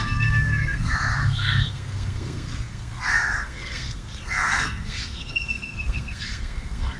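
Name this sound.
crow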